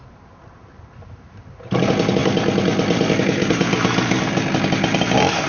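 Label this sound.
chainsaw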